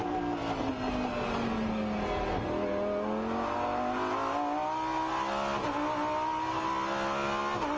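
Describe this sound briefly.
Lamborghini Huracán Super Trofeo's 5.2-litre V10 race engine heard from inside the cockpit at racing speed.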